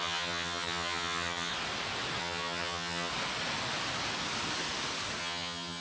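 Small waterfall plunging over rock into a pool: a steady rush of falling water, easing off a little near the end.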